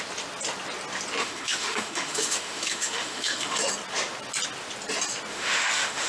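Close-up eating sounds: chewing and biting noodles and samosa, heard as irregular sharp clicks and smacks, with forks working in steel plates of chow mein. There is a brief louder noisy swell a little before the end.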